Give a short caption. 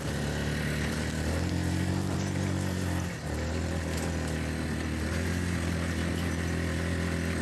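ATV engine running under way.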